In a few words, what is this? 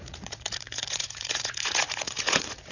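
card pack wrapper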